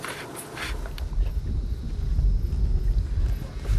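Low, uneven rumble of wind buffeting the microphone outdoors, starting about a second in, with a faint rustle above it.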